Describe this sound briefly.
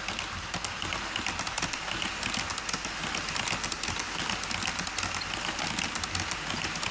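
HO scale model train rolling along KATO Unitrack, its wheels clicking rapidly on the rails.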